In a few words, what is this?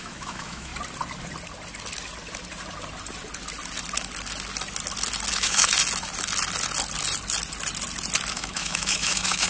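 boiling water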